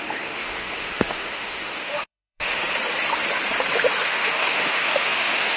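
Shallow forest stream running over rocks and small cascades, a steady rush of water. It cuts out completely for a moment a little over two seconds in, then comes back a bit louder.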